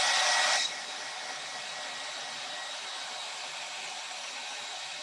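Handheld hair dryer running, a steady rush of air with a faint whine, drying wet chalk paint. Less than a second in it drops to a quieter steady level and keeps running.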